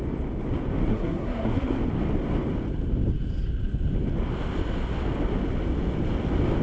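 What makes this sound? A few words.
wind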